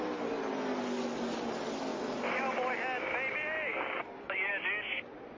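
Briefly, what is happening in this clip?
A NASCAR Xfinity stock car's V8 engine running on the track.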